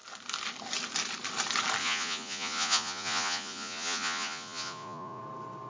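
Dense, irregular crinkling and crackling for about four and a half seconds, then a faint steady hum with a thin tone.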